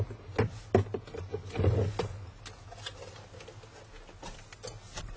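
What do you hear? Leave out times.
Plastic dashboard trim of a 2008 Chrysler Aspen being handled and worked loose.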